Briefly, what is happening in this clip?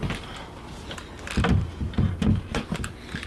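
Thumps and knocks of a laptop being set down on a desk as a person settles in.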